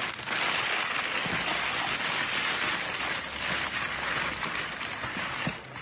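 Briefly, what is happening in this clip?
Plastic bags, paper and cardboard rustling and crinkling, with many sharp crackles, as gloved hands dig through rubbish.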